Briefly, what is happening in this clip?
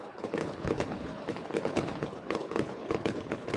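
Fireworks display going off without pause: many rapid, overlapping bangs and pops from aerial shells and ground fountains.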